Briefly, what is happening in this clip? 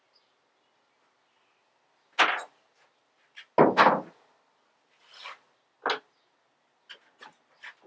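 Irregular knocks, clunks and clicks of tools and a steel shovel head being picked up and handled on a wooden workbench.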